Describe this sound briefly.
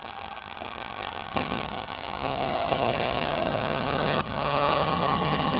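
DB class 426 electric multiple unit approaching and passing close by: wheels rumbling on the rails and an electric motor whine that slowly falls in pitch as the train slows.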